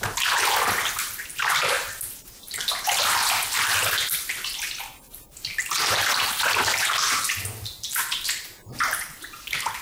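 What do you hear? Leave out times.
Bath water sloshing and splashing as someone moves in a filled bathtub.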